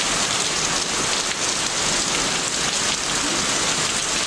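Heavy rain falling in a steady downpour, an even hiss of water on the ground and on a parked car.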